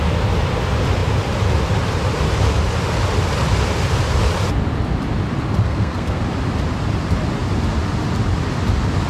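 Mountain stream rushing down a granite rock channel: a steady rush of water. About four and a half seconds in, the sound turns duller as its hiss drops away.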